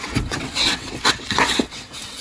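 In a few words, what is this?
pouring water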